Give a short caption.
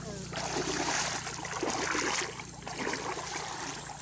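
Shallow muddy water splashing and sloshing in irregular bursts as a person wades and works a woven bamboo fish basket and bare hands through it.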